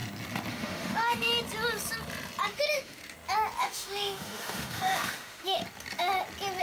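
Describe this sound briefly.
A child's high voice calling out several short, sliding sounds without clear words, over the steady low whir of battery-powered toy train engines running on plastic track. The whir shows most plainly before and after the calls.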